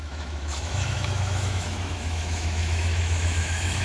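VW Crafter camper van's turbodiesel engine pulling away at low speed, a steady low engine note growing gradually louder. Near the end a high turbo whistle begins to rise.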